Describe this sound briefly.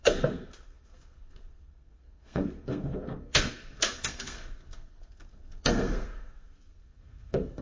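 Pliers clicking, knocking and scraping against a shower faucet's metal handle stem, in irregular bursts of sharp clicks and short scrapes.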